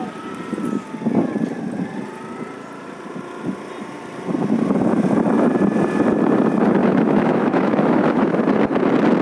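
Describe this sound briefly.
Road and wind noise from a moving vehicle driving along a street.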